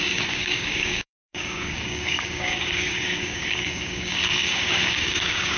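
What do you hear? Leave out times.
Fish fillets frying in oil in a cast-iron skillet over a wood fire: a steady sizzle with many small crackles and pops, the oil at a boil.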